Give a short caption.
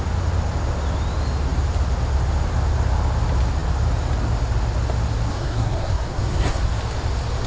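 Outdoor background: a steady low rumble under a steady high insect drone.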